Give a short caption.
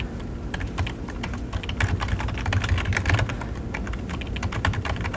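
Typing on a computer keyboard.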